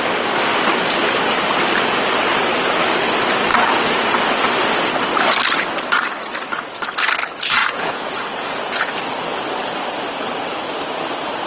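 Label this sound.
stream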